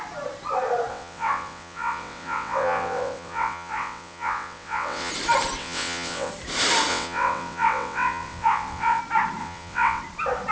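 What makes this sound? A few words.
hounds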